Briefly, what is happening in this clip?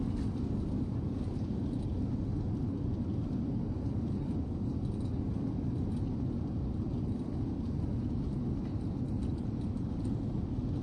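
Cabin noise of a Boeing 787-9 on take-off: a deep, loud jet engine and airframe rumble.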